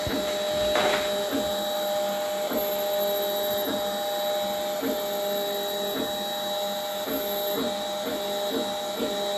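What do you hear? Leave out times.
3D printer printing.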